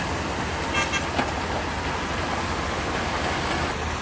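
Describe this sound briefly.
Heavy earthmoving machinery's diesel engine running steadily under load.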